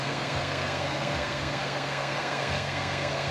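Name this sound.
machine hum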